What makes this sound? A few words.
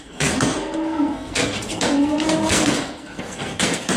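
water spray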